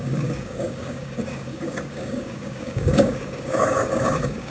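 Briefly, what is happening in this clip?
Wind and water rushing past a sailing yacht's hull under sail.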